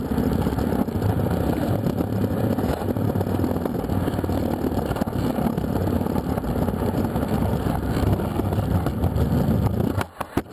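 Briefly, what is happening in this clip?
Skateboard wheels rolling over pavement, heard from right beside the truck under the deck: a loud, steady rumble that briefly drops out a few times.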